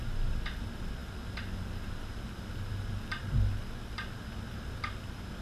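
Metronome clicking at a steady tempo, a little more than one click a second, over a low rumble. Two dull low thumps come near the start and just before three and a half seconds in.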